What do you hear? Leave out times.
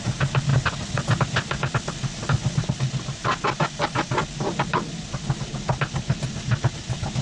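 Kitchen knife mincing garlic on a chopping board: many quick taps of the blade on the board, often in rapid runs, over a steady hiss like a pan sizzling.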